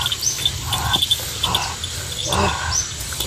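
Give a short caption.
Repeated animal calls.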